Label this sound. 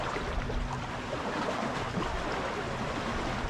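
water splashing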